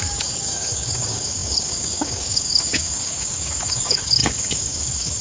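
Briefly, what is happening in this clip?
Insects calling in a constant high-pitched drone, with runs of short repeated chirps over it and a few faint clicks.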